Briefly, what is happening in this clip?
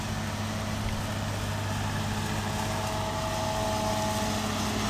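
Bizon BS Z110 combine harvester's engine running steadily with an even low hum.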